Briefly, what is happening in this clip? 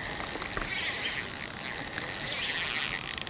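Spinning reel being cranked to bring in a hooked catfish: a high-pitched whirring of the reel's gears in spells.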